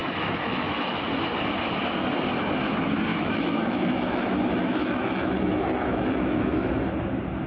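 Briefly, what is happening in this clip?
Jet aircraft making a low display pass, its engine noise a loud, steady rush.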